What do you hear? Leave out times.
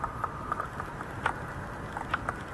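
Three-week-old Maltese puppies shuffling over a pet sheet: soft scratching and scattered light ticks of their paws and claws, with a few brief, faint high squeaks.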